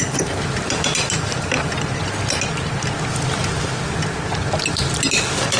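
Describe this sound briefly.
A fork clinking and scraping on a china plate.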